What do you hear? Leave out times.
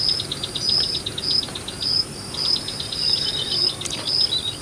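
Outdoor ambience of insects chirping.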